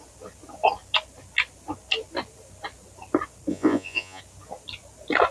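A person chewing roasted vegetables close to the microphone: irregular short clicks and crunches with small gaps between them, the loudest crunch about five seconds in.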